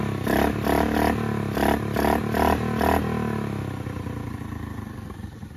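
Honda Navi's 109cc single-cylinder four-stroke engine revved through the new, improved Vance & Hines exhaust, in short quick blips about two a second. After about three seconds the engine speed falls back and it settles to a lower, steady idle.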